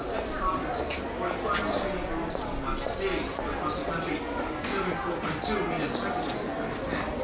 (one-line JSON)
{"title": "berlin, herzbergstraße: dong xuan center, halle - the city, the country & me: dong xuan center, hall 1", "date": "2011-03-06 15:47:00", "description": "soundwalk through hall 1 of the dong xuan center, a vietnamese indoor market with hundreds of shops where you will find everything and anything (food, clothes, shoes, electrical appliance, toys, videos, hairdressers, betting offices, nail and beauty studios, restaurants etc.)\nthe city, the country & me: march 6, 2011", "latitude": "52.53", "longitude": "13.49", "altitude": "50", "timezone": "Europe/Berlin"}